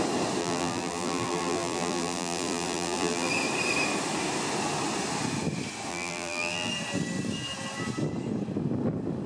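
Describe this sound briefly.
R42 subway train rolling into a station on an elevated steel structure, its steel wheels squealing on and off over the curve under the steady running rumble.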